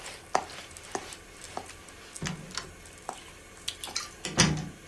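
Bath water: scattered drips and small splashes, with a louder slosh about four and a half seconds in as someone shifts in the tub.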